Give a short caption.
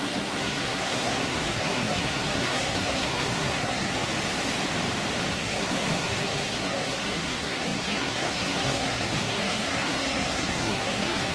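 Ocean surf breaking against jagged rocks: a steady rush of churning water and spray.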